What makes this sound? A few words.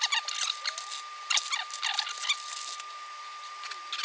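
plastic bag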